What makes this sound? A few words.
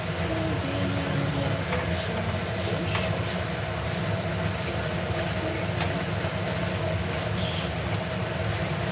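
pressure cooker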